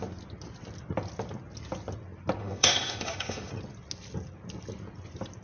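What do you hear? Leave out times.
A spatula stirring chicken mince and chopped tomatoes in an aluminium pot, scraping and knocking against the pot at irregular intervals, with soft wet squelches from the mixture.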